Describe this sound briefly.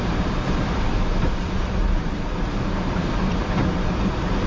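Steady road noise heard from inside a moving car: the engine's low hum and the tyres hissing on wet pavement.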